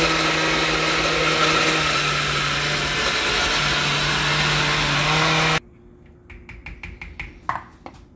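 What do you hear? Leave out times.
Oster countertop blender running steadily as it purées sofrito vegetables.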